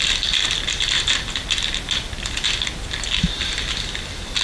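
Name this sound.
plastic packaging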